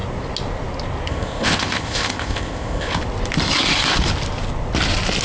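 A cardboard box being opened by hand: flaps pulled back and packing paper rustled and crinkled. The scraping and crinkling comes in bursts, loudest about one and a half seconds in and again around four seconds in, with a few sharp clicks between.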